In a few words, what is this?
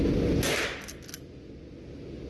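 rifle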